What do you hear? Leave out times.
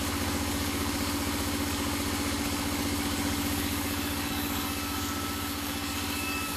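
A sawmill band saw running steadily with a loud machine drone as teak boards are pushed through the blade.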